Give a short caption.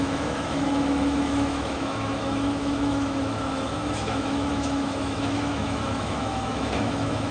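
Low, steady diesel engine drone of a working Volvo crawler excavator, heard from well above the site.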